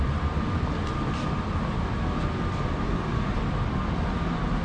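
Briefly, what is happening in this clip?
Train running on the elevated railway viaduct overhead.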